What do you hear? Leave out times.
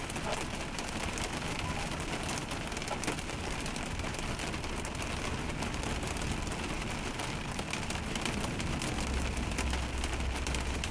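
Heavy rain falling hard, a dense patter of countless small hits.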